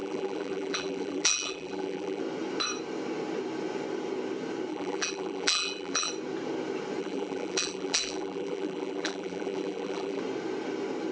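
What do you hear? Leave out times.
Gas forge burner running with a steady, even roar. Over it, a hammer strikes a hot square steel bar on an anvil with sharp, ringing blows that come in scattered groups, not a steady rhythm.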